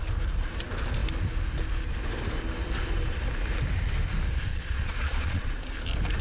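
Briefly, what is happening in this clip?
Wind buffeting the microphone and tyre rumble from a mountain bike descending dirt singletrack at speed, a steady low rumble with occasional sharp clicks and knocks.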